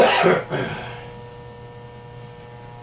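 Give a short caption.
Corded electric hair clippers humming steadily as they are run over a comb through thick hair, with short crisp bursts each time a pass cuts through the hair.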